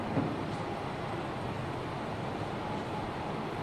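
Steady, even background noise, rumbling and without speech, filling the room's sound.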